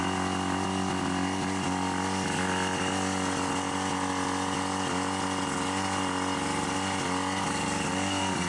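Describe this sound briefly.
Tohatsu V38CS portable fire pump's engine running steadily at a constant speed.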